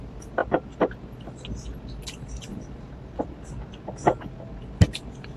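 Close-up eating sounds: a person chewing and smacking her lips while eating with her fingers, heard as a scattering of short wet clicks, with a sharper knock about four and a half seconds in.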